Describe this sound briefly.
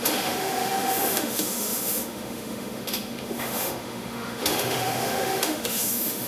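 Electric tube-rolling machine running as a stainless steel handrail tube is fed through its rolls to bend it into a spiral.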